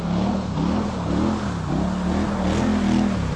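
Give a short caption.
A four-wheeler's engine idles steadily.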